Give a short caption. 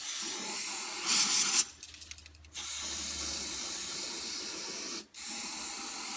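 Aerosol brake cleaner hissing out of the can's thin straw nozzle into a plastic brake fluid reservoir.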